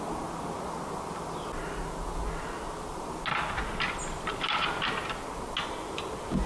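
Red deer stags' antlers clacking together: a run of sharp, hard knocks starting about halfway through, with a dull low thud near the end.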